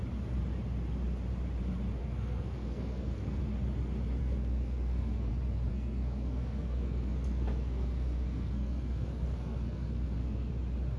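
Ferry engines running with a steady low rumble as the boat pulls away from the dock, with its propeller wash churning the water.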